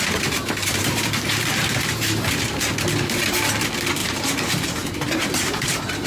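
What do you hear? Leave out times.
Rustling, scraping and light clattering from someone handling a dog's toilet tray inside a wire dog crate.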